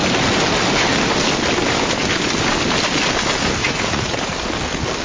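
Aftermath of a 2,000-pound bunker-buster bomb explosion: a very loud, steady rush of noise overloading the camcorder microphone as the blast cloud and debris come down, easing off near the end.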